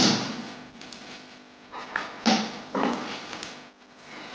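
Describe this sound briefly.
Rolling pin working a sticky peanut chikki mixture on a round rolling board (polpat), giving irregular sharp clacks and knocks with a short ring.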